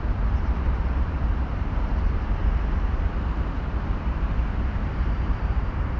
Binckhorst, Den Haag, The Netherlands - weiland bij spoor
wasteland by train tracks. Passing train. ambience. Soundfield Mic (ORTF decode from Bformat) Binckhorst Mapping Project
28 February 2012, ~13:00